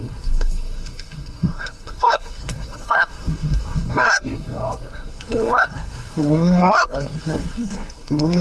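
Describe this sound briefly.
Canada geese honking.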